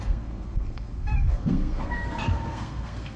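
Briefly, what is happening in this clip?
Stray cats, a mother and her kittens, meowing again and again.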